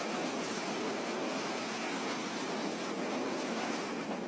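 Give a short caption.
Tropical-cyclone wind and driving rain: a loud, steady rush of noise that holds without a break.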